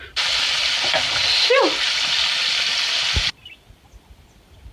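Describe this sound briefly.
Breaded food frying in hot oil in a cast-iron pot, stirred with a wooden spoon.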